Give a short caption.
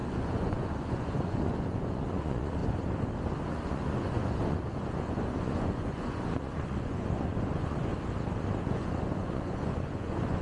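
Car driving steadily along a highway: an even rumble of tyres on the road surface, engine and wind, with no changes.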